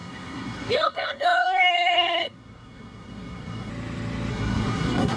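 High-pitched held cries of a voice, one long one about half a second in and a short rising-and-falling one near the end. Under them runs the steady low hum of a bounce house's electric inflation blower, with a rushing noise that swells toward the end.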